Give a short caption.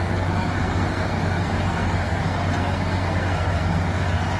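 Claas Lexion 8900 combine harvester working under load in barley: a steady, loud drone of the engine together with the threshing drum and straw chopper, with no change in pace.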